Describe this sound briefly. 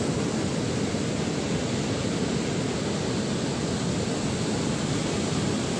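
Ocean surf breaking on a sandy beach, with wind: a steady, unbroken rush of waves.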